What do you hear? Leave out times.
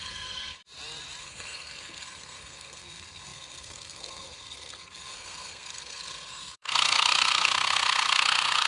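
Small electric toy motors and plastic gears whirring and buzzing.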